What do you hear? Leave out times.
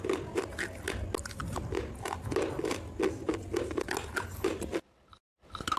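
Close-up crunching bites and chewing of hard, chalky blocks: rapid dry crackles and crunches in quick succession.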